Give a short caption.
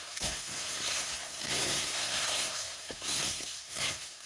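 Machete chopping through weeds and leafy undergrowth: about seven sharp, irregular chops, with rustling and swishing of leaves between them.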